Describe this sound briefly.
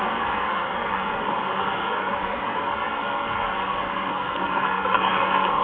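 Steady hiss with a low hum.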